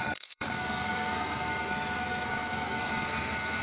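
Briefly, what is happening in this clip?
Passenger helicopter in cruise heard from inside the cabin: a loud, steady turbine and rotor drone with several high whining tones over a rushing noise.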